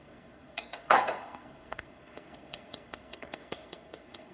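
A sharp clink about a second in, then light, quick ticking and scratching, about five ticks a second, from a fine-mesh metal strainer being tapped to sift flour over a glass bowl of batter.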